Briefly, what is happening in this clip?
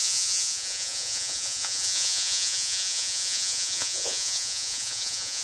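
Ribeye steak searing in a very hot, oiled pan: a loud, steady sizzle that starts suddenly, with a few faint clicks of a utensil against the pan.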